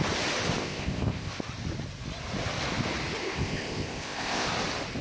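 Small sea waves breaking and washing up a sandy shore in two swells, with wind buffeting the microphone.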